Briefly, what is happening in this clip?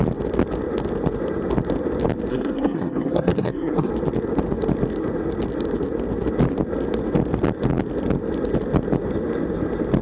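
Wind rushing over the microphone of a camera on a moving road bike, a steady loud rumble of air and road noise.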